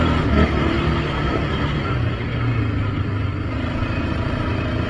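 ATV engine running steadily, a low hum whose pitch steps up slightly about two seconds in.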